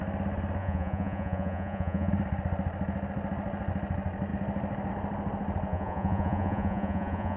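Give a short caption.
1939 Red Panther Model 40's single-cylinder engine running steadily under way.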